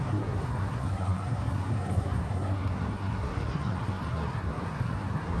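Outdoor ambience of an open park during a silent pause: a steady low rumble, with a couple of faint high-pitched tones about a half and one and a half seconds in.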